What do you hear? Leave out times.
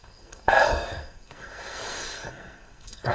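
Close-up eating noises over spicy instant noodles: chewing and two loud, breathy slurps, with a few light clicks of chopsticks and a glass at the table.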